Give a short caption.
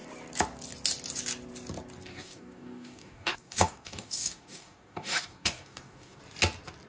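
Kitchen knife chopping garlic chives on a cutting board.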